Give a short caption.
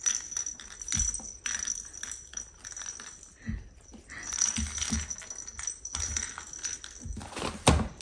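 A jingling cat toy rattling and clinking in irregular bursts of small knocks.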